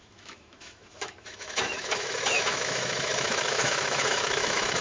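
Vehicle engine running on the move with road and wind noise. It is faint at first and rises to a steady level about two seconds in.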